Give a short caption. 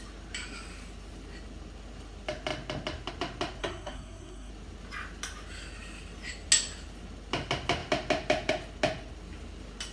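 A spoon clinking and tapping against a small bowl and a plastic jug as mustard is scooped into oil.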